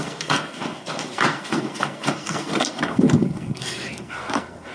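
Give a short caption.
Quick, uneven footsteps with knocks and bumps as a person hurries through a house, out a door and onto grass.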